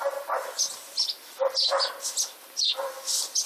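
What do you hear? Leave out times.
Golden retriever puppies nursing.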